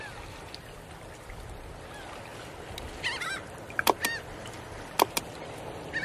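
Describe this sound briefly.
Birds giving rapid runs of honking calls in two long bouts, over a faint steady hiss.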